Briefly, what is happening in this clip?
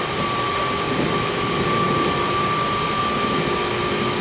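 Meitetsu 6000 series resistance-controlled electric train running at speed, its traction motors giving a steady two-tone whine that rises very slowly in pitch over the rumble of the wheels on the rails.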